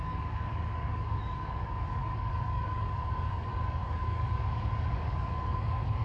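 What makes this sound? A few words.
locomotive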